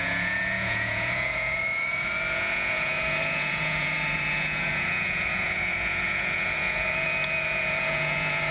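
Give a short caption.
410 sprint car's methanol-burning V8 heard from on board the car, running at speed on track.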